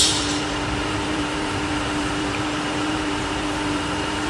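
Steady machinery hum over a low hiss, holding several unchanging tones. A short, sharp hiss sounds just after the start.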